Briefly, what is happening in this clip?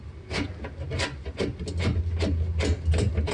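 Hand ratchet clicking in short runs as underbody cover bolts are loosened.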